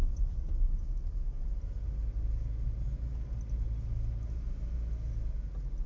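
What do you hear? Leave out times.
Low, steady rumble of a car's engine and tyres, picked up inside the cabin by a dashboard camera as the car drives.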